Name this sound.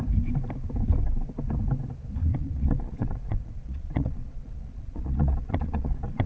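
kayak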